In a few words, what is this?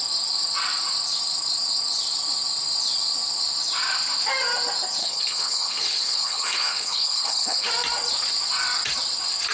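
digging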